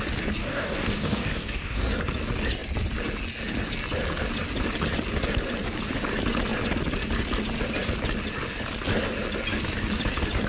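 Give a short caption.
Mountain bike riding fast down a dirt singletrack: continuous tyre noise on dirt and roots, with the bike rattling and the rear hub ratchet ticking while coasting.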